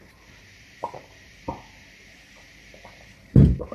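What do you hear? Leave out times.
A drinking glass set down on a table with one sharp knock.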